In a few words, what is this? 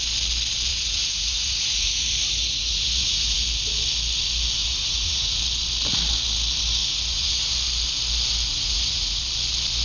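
rattlesnake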